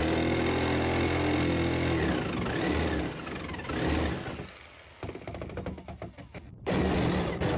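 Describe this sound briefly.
Corded jigsaw cutting a headlight opening in a golf cart's front body panel.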